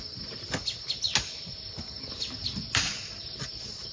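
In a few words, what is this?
hoe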